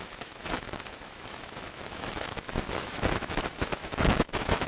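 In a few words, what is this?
rain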